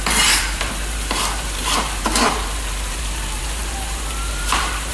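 Chef's knife chopping red pepper on a plastic chopping board in a few irregular strokes, the last a sharp knock near the end. Under it runs a steady sizzle of chicken, onion and tikka paste frying in a pan on high heat.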